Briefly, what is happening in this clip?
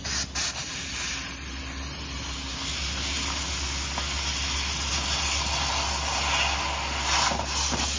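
Construction-site ambience.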